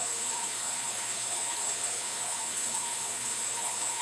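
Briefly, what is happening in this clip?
Haas VF-6/40 CNC vertical machining center running, with a steady hiss and low hum.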